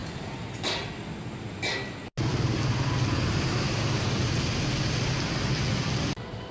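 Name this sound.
street traffic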